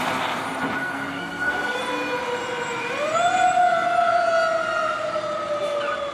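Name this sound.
fire engine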